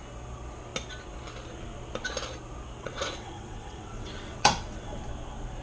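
A metal measuring cup scooping flour from a plastic tub and a knife levelling it off: soft scuffs and light clinks, with one sharper metal clink about four and a half seconds in.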